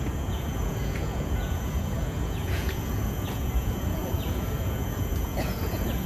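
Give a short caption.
Park ambience.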